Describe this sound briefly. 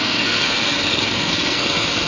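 Vehicle engines running steadily.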